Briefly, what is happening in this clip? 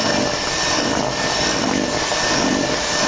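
Electric hand mixer running, its twin beaters churning stiff, crumbly cookie dough with chopped nuts.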